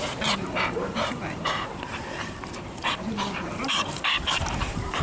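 Small shaggy dog playing rough, mouthing a person's hand, with a string of short panting breaths, yips and whines; a couple of louder bursts come about four seconds in.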